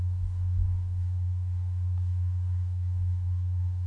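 Steady low electrical hum in the recording, unchanging in pitch and level, with a faint click just under a second in.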